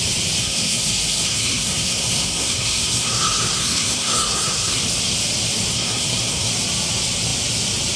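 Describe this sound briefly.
Steady high hiss.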